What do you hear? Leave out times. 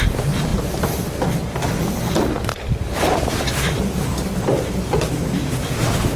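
A group of people swinging short training ropes in circles around their bodies: scattered irregular swishes and soft taps, over a steady low hum.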